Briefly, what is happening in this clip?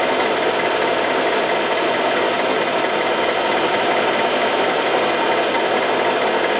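Film projector running: a steady whirr and fast mechanical clatter from its motor and film-advance mechanism, unchanging throughout.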